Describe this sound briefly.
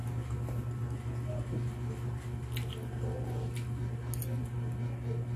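A metal spoon scooping through stew in a ceramic bowl, making a few light clicks against the bowl, over a steady low hum.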